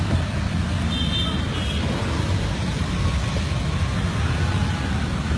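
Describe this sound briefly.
A large group of motorcycles riding together at low speed: many engines rumbling at once in a dense, steady low drone that starts abruptly.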